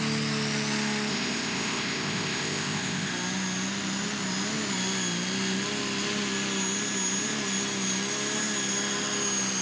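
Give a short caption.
Turbocharged diesel engine of a light limited super stock pulling tractor running flat out during a pull.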